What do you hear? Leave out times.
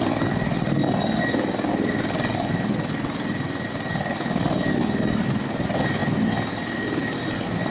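Mil Mi-35 attack helicopter running close by.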